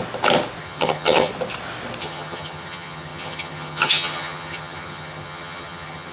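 Light clicks and ticks of a screwdriver and crimped wire terminals being worked under the screw terminal of a motor controller. A few sharper clicks come in the first half, fainter ticks after.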